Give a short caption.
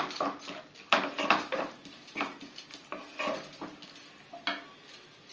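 Wooden slotted spatula stirring and scraping vegetables in a non-stick kadai.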